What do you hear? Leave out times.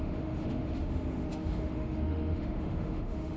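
Excavator's diesel engine and hydraulics running steadily while the bucket digs into dirt, with a constant hum, a low rumble that swells a few times, and scattered clicks and clatter of stones and clods.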